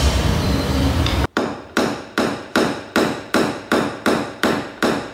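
Paintless dent repair tapping on a car's steel hood: a small hammer striking a tap-down tool in light, evenly spaced taps, about two and a half a second, each with a short metallic ring, to work out small marks in the panel. The taps start about a second in, after a steady low hum.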